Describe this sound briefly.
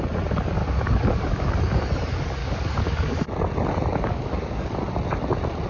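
Wind buffeting the microphone at the open window of a moving bus, over the bus's road and engine noise.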